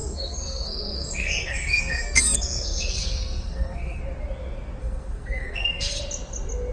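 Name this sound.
bird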